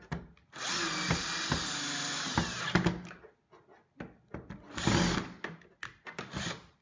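Power drill driving screws into a TV stand base: one steady run of about two seconds, then shorter bursts with clicks in the second half. Just afterwards a screw is said to have stripped.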